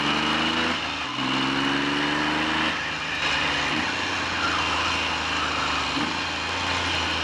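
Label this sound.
motorcycle engine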